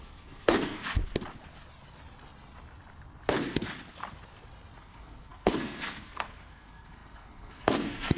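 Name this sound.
firework cake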